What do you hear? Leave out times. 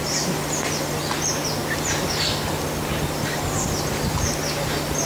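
Wild birds chirping: many short, high notes that slide downward, repeated in quick irregular succession over a faint steady low hum.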